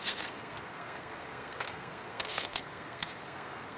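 Thin metal fire sticks clicking and scraping against the panels of a folded metal camp stove as they are set along its hinge, in a few short bursts, the loudest about two and a half seconds in.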